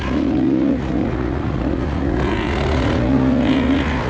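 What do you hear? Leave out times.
Motocross dirt bike engine heard from onboard, revving up and dropping back again and again as the rider accelerates and shifts around the track, with bursts of rushing noise.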